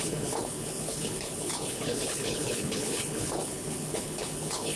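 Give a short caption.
Rice frying and sizzling in a wok, with a steady hiss. A metal ladle scrapes and knocks against the pan over and over as the rice is stirred and tossed.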